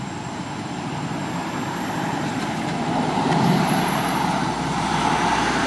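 A passing motor vehicle: a steady engine-and-road rumble that swells to its loudest mid-way and then fades.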